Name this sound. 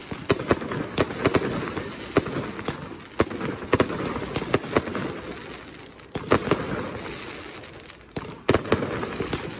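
fireworks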